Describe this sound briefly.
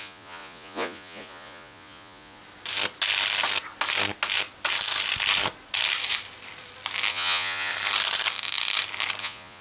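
High-voltage arc from a microwave-oven transformer's output lead burning into a computer motherboard and scorched concrete.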